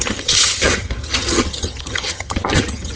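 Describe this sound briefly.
Glossy slime mixed with small beads kneaded, squeezed and stretched by hand: irregular sticky crackling and popping, broken by a few short pauses.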